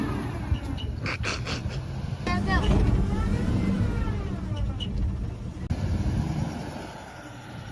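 A 1973 Ford F100's carbureted 302 Windsor V8 revving up and easing off twice as the truck pulls away under throttle.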